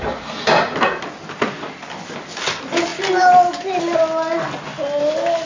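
A young child's high-pitched voice, talking or babbling without clear words, through the second half, with a few short crinkles of wrapping paper in the first half.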